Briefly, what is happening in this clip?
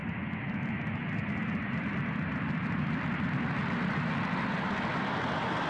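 Engines of a large military transport aircraft growing steadily louder as it approaches.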